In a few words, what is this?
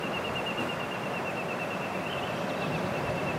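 bird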